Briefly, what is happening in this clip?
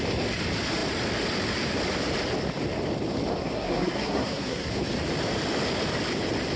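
Steady rush of wind buffeting the phone's microphone, mixed with the hiss and scrape of ski-bike skis over hard-packed snow during a downhill run.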